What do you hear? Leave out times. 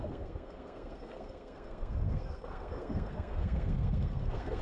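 River water rushing steadily.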